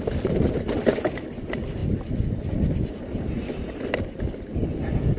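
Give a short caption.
Wind buffeting a head-worn camera's microphone while riding a mountain bike over a dirt trail: an uneven, low rumble, with sharp clicks and rattles from the bike now and then.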